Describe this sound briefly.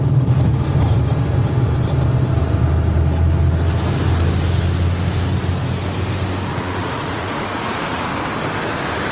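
Road traffic.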